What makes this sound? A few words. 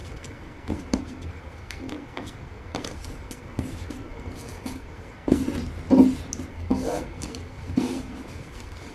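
paper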